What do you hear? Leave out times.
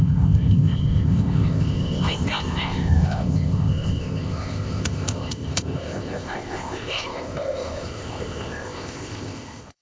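Low, crackling rumble of a distant rocket launch, steady and loud.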